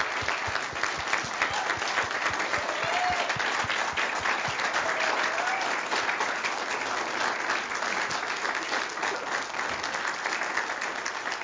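Congregation applauding steadily, with a few voices faintly heard over the clapping.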